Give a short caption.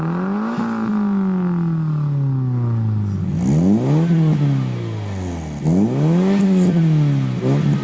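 Nissan Pulsar GTi-R's turbocharged SR20DET four-cylinder revved repeatedly at standstill through a 5zigen Boardermax 304 exhaust.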